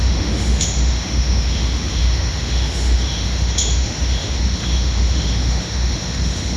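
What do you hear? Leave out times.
Crickets trilling steadily.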